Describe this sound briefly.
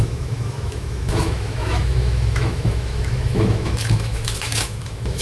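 Metal ladle stirring broth in an aluminium wok, clinking and scraping against the pan in short scattered strokes, with the crinkle of a seasoning sachet being handled, over a steady low hum.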